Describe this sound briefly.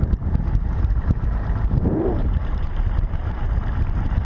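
Wind buffeting the microphone on an open boat at sea, a loud steady low rumble, with faint voices now and then.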